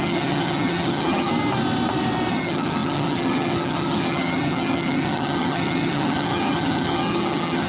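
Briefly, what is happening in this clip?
Steady rush of air over the canopy of a Schleicher ASW-15b glider in flight, with the audio variometer's tone wavering slowly up and down in pitch as the glider meets lift and sink.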